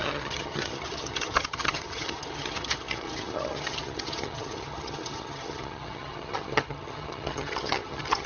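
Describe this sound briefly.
Crinkling and rustling of a plastic bubble-wrap mailer and cardboard packaging being opened by hand.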